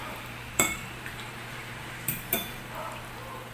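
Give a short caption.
Fork clinking against a glass bowl as it picks up leafy vegetable salad: about seven sharp, separate clicks at irregular intervals.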